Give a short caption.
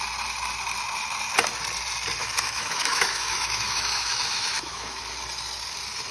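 Battery-powered TOMY toy lorry driving along plastic road track, its newly fitted small electric motor and plastic gears running steadily. The sound jumps in level abruptly a few times.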